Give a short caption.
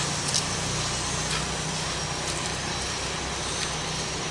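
Stone pestle crushing green chilies and shallots in a clay mortar, with a few sharp knocks of stone on clay.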